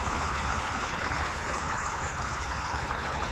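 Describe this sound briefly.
Outdoor dawn ambience.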